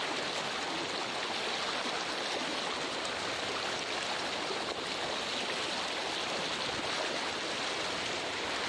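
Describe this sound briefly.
Shallow river rapids rushing steadily over a rocky bed.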